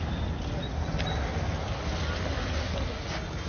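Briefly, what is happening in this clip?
Steady low engine rumble of road traffic, with a few faint ticks over it.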